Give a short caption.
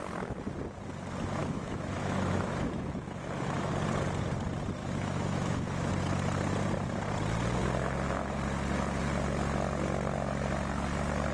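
Chevrolet automotive engine on an aircraft engine test stand, running and turning a propeller just after start-up. Its pitch steps up as it is throttled up.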